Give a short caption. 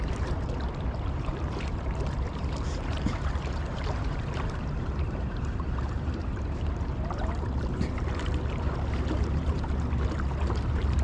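Flowing river water close to the microphone: a steady rushing noise with many small splashes and trickles.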